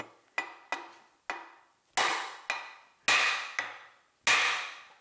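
Brass-headed hammer striking the steel steering knuckle of a GM 10-bolt front axle. Nine metallic, ringing blows: light taps at first, then three heavy strikes about a second apart with lighter taps between.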